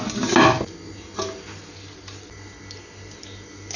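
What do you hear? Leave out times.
A metal pot knocks against a plate as it is lifted off.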